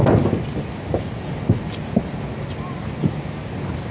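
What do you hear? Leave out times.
Scattered, irregular thumps and knocks on a mobile home's roof, in short clusters with quiet gaps between, as a man walks the roof and rolls roof coating along the edges with a long-handled paint roller.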